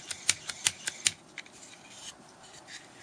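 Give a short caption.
Small hand-cranked wooden automaton clicking as its mechanism is worked.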